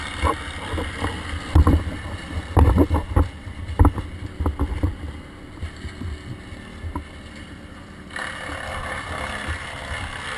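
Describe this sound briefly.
Climbing gear and rope knocking and rustling against the bark as a climber moves up a tree trunk, with a few sharp thumps and wind on the microphone.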